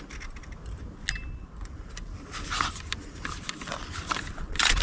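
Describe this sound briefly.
Short Albatross five-shot pump-action shotgun being loaded by hand: scattered metallic clicks and clacks as shells are pushed into the magazine.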